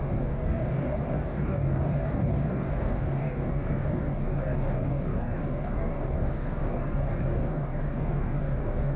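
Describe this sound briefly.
Steady cabin noise of a Boeing 737-800 in cruise-descent, heard inside the cabin at a window seat beside the engine. The CFM56-7B turbofan gives a constant low hum under a steady rush of air, with no change in pitch or level.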